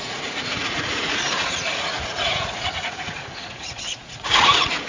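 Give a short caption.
Traxxas Slash VXL 4x4 RC truck's brushless electric motor whining up in pitch in several bursts of acceleration, with its tyres scrubbing on asphalt.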